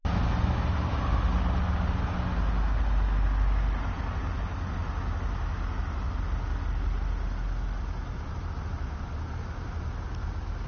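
Street traffic noise with a low, steady engine rumble, picked up by a small action camera's built-in microphone. It starts abruptly under half a second in.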